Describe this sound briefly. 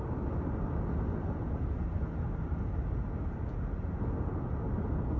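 Steady low rumble of road and engine noise from a car cruising at freeway speed, heard from inside the cabin. A few light clicks come through.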